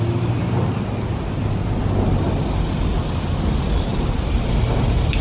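Steady low outdoor rumble, with a run of short, sharp high ticks starting near the end.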